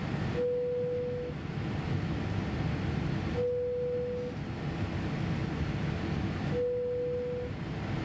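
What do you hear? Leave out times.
Cabin noise of a Boeing 787-8 taxiing, a steady low rumble.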